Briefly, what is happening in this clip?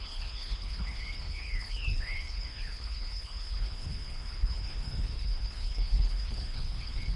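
Steady, high-pitched chorus of insects over a low rumble of wind that swells and fades.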